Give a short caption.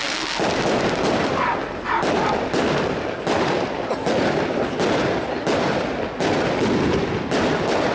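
Fireworks display.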